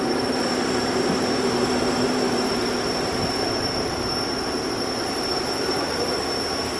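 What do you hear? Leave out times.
CNC gun drilling machine running: a steady mechanical noise with a constant high-pitched whine over it.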